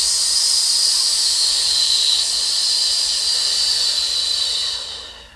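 A long, slow exhale hissed out through nearly closed lips, with the tongue raised toward the top teeth to resist the air: a resisted exhale that works the diaphragm. The hiss holds steady, then fades out about five seconds in.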